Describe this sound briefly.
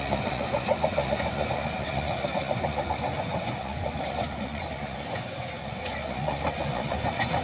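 Diesel engines of heavy earthmoving machinery, a bulldozer and a dump truck, running steadily with a continuous rattle.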